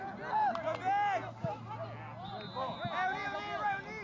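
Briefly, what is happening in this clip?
Distant voices of players and spectators calling out across a soccer field.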